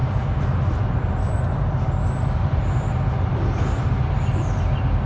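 Steady low mechanical rumble with a constant hum, with a few faint, high, short chirps scattered through it.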